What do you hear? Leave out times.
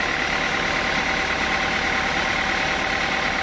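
Band sawmill running steadily without cutting: the drive and spinning blade keep up an even mechanical drone with a high whine.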